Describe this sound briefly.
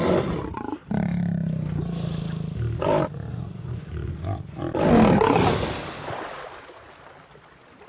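Lions growling, snarling and roaring in repeated loud bursts during a fight with crocodiles.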